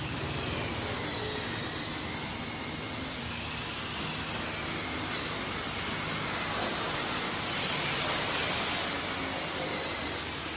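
A steady whooshing machine noise with a high whine that wavers slowly up and down in pitch.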